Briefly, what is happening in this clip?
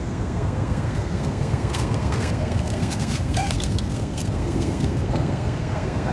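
A motor vehicle engine running close by.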